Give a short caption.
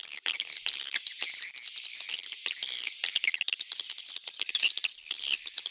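Swiftlet-house lure recording of edible-nest swiftlets.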